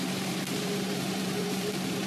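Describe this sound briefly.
Hamburger patties frying in hot fat in a frying pan: a steady sizzle with small scattered crackles and pops.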